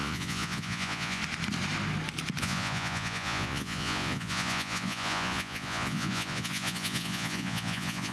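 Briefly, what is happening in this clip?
Reenactment battle gunfire: blank-firing rifles and machine guns, many scattered shots and short rattling strings of fire throughout, over a steady low rumble of military vehicle engines.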